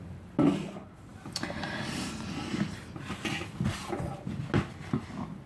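Drink cans being handled and set down on a table: a sharp knock about half a second in, faint handling and shuffling sounds, then another knock near the end.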